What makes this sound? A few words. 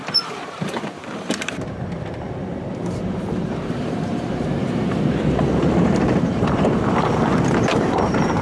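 pickup truck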